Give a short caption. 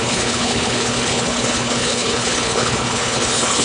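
Belt grinder running steadily with a constant motor hum.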